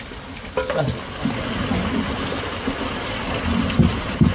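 A large pot of curd boiling over a wood fire and being stirred with a ladle: a steady bubbling, liquid hiss, with two sharp knocks a fraction of a second apart near the end.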